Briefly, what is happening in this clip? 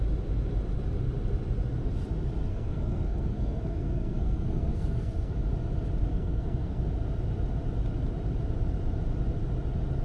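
Road and tyre noise of a moving car heard inside its cabin: a steady low rumble.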